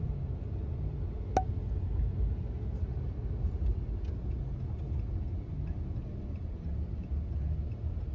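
Road noise inside a moving car's cabin: a steady low rumble from the engine and tyres, with one sharp click about one and a half seconds in.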